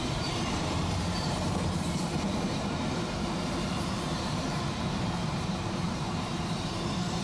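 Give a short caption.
CSX Q165 intermodal freight train of double-stack container well cars rolling past: a steady rumble of steel wheels on rail.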